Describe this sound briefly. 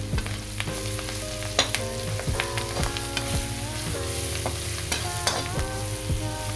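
Perforated metal spatula stirring onions and peas frying in oil in a metal kadai: a steady sizzle with irregular scrapes and clacks of the spatula against the pan.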